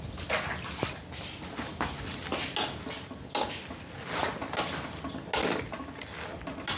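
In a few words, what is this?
ladle and pot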